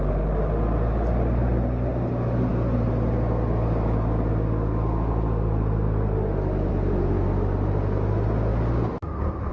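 Off-road vehicle's engine running at steady revs, a low steady drone that breaks off sharply for a moment about eight and a half seconds in.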